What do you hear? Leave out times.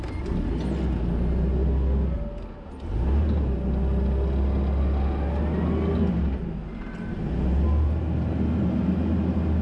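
Toyota counterbalance forklift running as it drives with a load.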